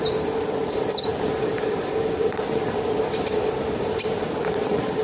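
Tits in a mixed foraging flock giving about five short, thin, high calls, each sliding down in pitch. Two sharp taps stand out, one near the middle and one near the end.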